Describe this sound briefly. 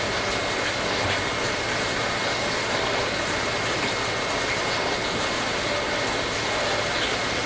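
Steady background hiss with a faint, steady high-pitched tone running through it.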